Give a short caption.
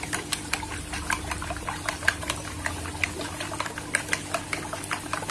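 Metal spoon beating raw eggs in a ceramic plate.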